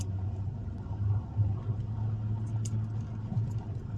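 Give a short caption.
Car engine and road noise heard from inside the moving car's cabin: a steady low hum with a few faint clicks.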